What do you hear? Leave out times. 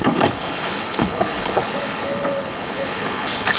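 A quick run of clicks and knocks inside a car.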